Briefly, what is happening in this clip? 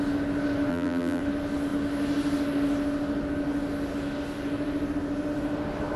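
Airbus A350-900's Rolls-Royce Trent XWB turbofans at takeoff thrust.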